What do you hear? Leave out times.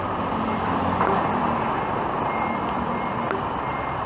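Truck and traffic running on a wet street.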